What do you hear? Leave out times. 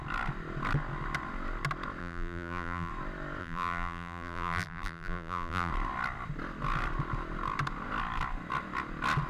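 Dirt bike engine revving up and down at racing pace, with clattering knocks from the bike over rough trail.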